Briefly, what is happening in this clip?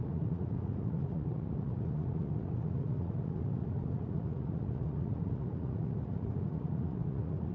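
Cabin noise inside an Airbus A350-900, a steady, even low rumble of airflow and its Rolls-Royce Trent XWB engines.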